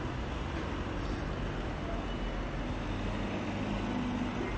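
Steady road traffic noise, an even rumble and hiss with no distinct events.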